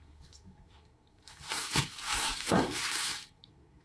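Plastic cheese wrapping crinkling for about two seconds, with two knocks on the table, the second one loud.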